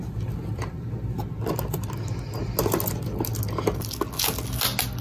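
Cardboard tearing and crinkling as a perforated door on a cardboard advent calendar is pushed open and the small cardboard box behind it is pulled out and opened: an irregular run of sharp crackles and snaps, the loudest about four and a half seconds in.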